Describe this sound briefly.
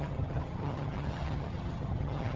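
Wind buffeting the microphone: a heavy, flickering low rumble.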